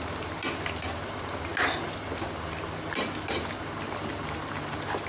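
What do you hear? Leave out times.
Metal spoon clinking and scraping against a nonstick pan while stirring spareribs and vegetables simmering in broth: scattered sharp knocks.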